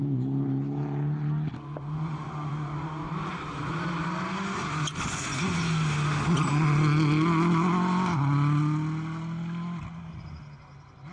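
Rally car passing close at full speed, its engine note climbing and dipping with gear changes. It is loudest as the car goes by, then fades as the car drives away.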